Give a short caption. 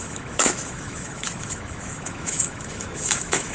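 A tarot deck being handled and shuffled: a scattering of sharp card snaps and clicks.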